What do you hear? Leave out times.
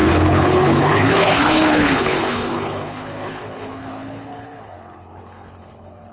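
A car engine running loud with a deep, steady rumble.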